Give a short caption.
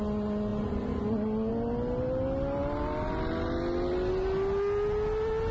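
2009 Kawasaki ZX6R inline-four sport bike engine with a full Two Brothers exhaust, holding a steady note.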